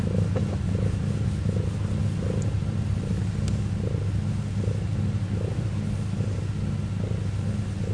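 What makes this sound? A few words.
cat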